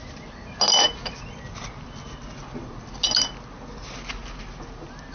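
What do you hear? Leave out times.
Small steel nuts, bolts and washers clinking against a glass jar as they are dropped in one by one.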